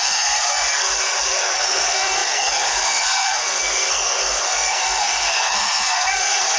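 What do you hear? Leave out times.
Hot-air styling brush (a blow-dryer brush) running steadily: an even rush of blown air with a thin constant whine from its motor.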